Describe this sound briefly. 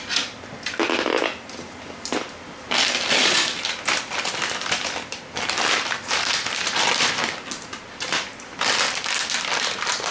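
Irregular crinkling and rustling of stiff hookup wire being pulled and bent by hand onto LED leads, with light clicks and scrapes against a plastic Lite Brite case.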